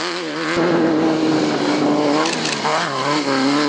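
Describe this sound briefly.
Off-road race buggies running flat out on a dirt course, their engines revving up and down through the gears, at times two engines at once.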